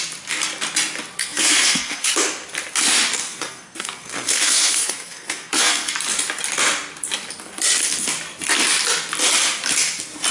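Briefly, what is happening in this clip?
Cowboy boots stamping on and crushing model train buildings: repeated crunching and crackling as the thin walls and roofs break and the pieces are ground underfoot.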